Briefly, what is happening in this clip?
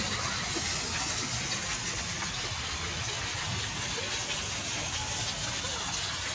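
Small fountain's water jets splashing steadily into a shallow stone basin.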